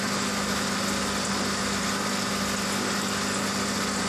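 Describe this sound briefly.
Aquarium pump running: a steady electrical hum under an even hiss of moving water, unchanging throughout.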